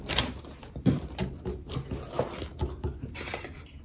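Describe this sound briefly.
Chewing and mouth noises of people eating burgers and fries, a run of irregular short smacks and clicks.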